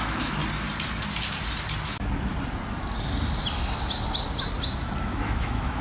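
Rapid clicking for about two seconds, then a small bird chirping over a steady low rumble: one high whistle, then a quick run of four falling chirps about halfway through.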